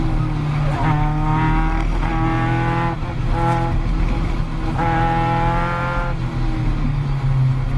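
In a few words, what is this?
race car engine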